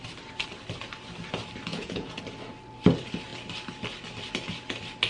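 Wooden spoon stirring thick muffin batter in a mixing bowl: an irregular run of scrapes and light knocks against the bowl, with one sharper, louder knock about three seconds in.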